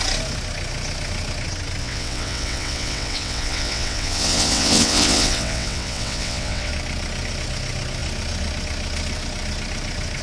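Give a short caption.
Two Kubota farm tractors' diesel engines running under load as the tractors pull against each other in a tug-of-war, with a knocking diesel clatter.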